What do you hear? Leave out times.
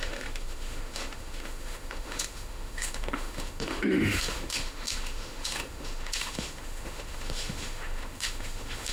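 Close, wet chewing and crunching of a meal of rice and fried chicken gizzard eaten by hand, with many small sharp clicks of biting and fingers on the plates.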